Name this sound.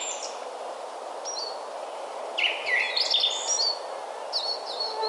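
songbird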